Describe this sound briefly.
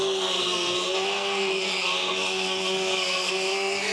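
Sportbike engine held at high revs under a steady, slightly wavering tyre squeal on the smooth concrete floor.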